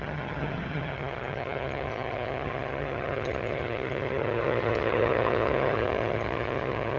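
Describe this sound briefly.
Class 37 diesel locomotive's English Electric V12 engine working as it runs past with a saloon coach, heard from a distance.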